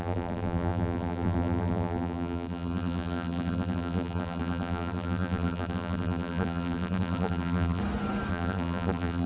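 Railway station ambience: a steady mechanical hum over general noise, with a low drone and a faint higher whine that set in about two and a half seconds in.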